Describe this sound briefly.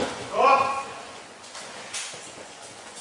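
Two sharp knocks from a sparring exchange with training weapons.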